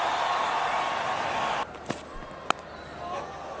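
Stadium crowd cheering a boundary, cut off abruptly a little under two seconds in. A quieter crowd murmur follows, with a sharp crack of bat on ball about two-thirds of the way through.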